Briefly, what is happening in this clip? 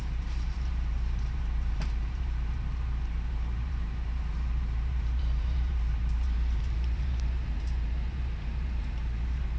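Steady low hum inside a Meitetsu 2200 series electric train car standing at the platform, from the car's running equipment.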